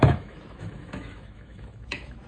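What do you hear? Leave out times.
A wooden spoon and metal fork stirring a thick stew in a wok. Several knocks and scrapes against the pan.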